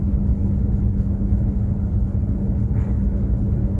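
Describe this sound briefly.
Steady low rumble of a container ship's machinery under way, with a constant hum.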